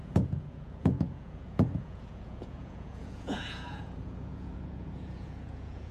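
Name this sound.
truck tire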